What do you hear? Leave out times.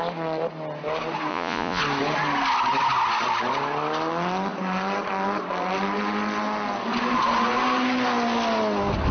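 Drifting cars: engines revving up and down again and again while the tyres squeal and skid.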